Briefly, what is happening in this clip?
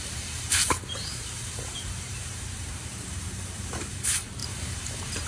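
Water spraying from a garden-hose spray nozzle.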